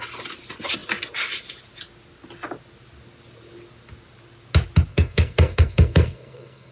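Paper handling and rustling, then a clear acrylic stamp block tapped quickly about eight times on a Memento ink pad to ink the stamp.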